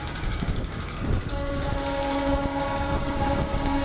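A MEMU electric local train's horn sounds a long steady blast starting about one and a half seconds in, with a brief break near the end. Under it is the steady rumble of the train running on the track.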